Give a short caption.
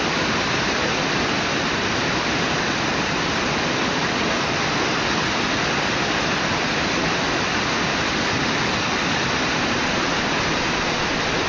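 Brooks River whitewater rushing over rocks at the falls, a steady, even roar that never changes.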